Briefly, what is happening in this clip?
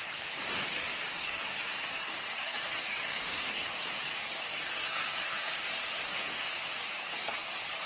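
Rohu fish heads sizzling as they fry in hot oil in a wok.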